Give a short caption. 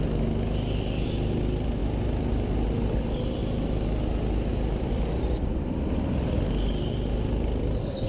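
Kart's small petrol engine heard from onboard, its pitch rising and falling with the throttle through the corners of an indoor track.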